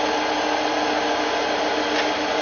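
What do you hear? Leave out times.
Scattered clicks and knocks from hands adjusting the tooling.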